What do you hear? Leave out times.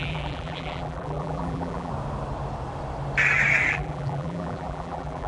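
Necrophonic ghost-box device playing through a small speaker.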